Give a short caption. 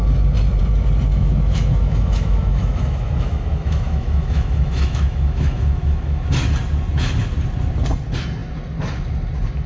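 Freight train of covered hopper cars rolling slowly past behind a diesel switcher locomotive.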